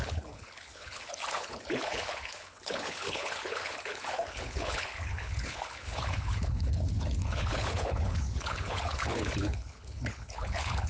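Wind rumbling on the microphone over lapping river water, the rumble stronger in the second half.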